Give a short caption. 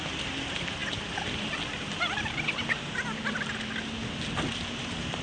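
Outdoor woodland background noise with scattered short bird chirps.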